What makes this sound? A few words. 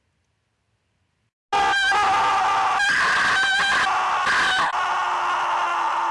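scream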